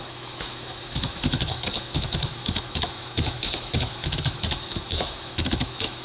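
Computer keyboard typing: a run of irregular keystrokes starting about a second in.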